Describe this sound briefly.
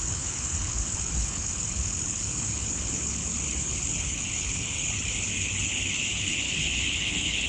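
Crickets chirring steadily in a dense high chorus at two pitches.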